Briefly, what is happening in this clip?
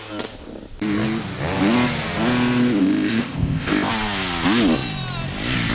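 Enduro dirt bikes ridden hard on a dirt track, one after another, their engines revving up and dropping back again and again as the riders accelerate out of turns and shift.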